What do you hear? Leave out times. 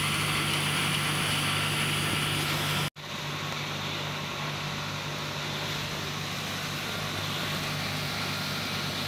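Rotary drum charcoal carbonization furnace running.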